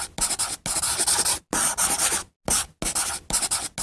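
Chalk scratching on a chalkboard as letters are written out: a quick run of short scratchy strokes, each opening with a light tap and separated by brief pauses.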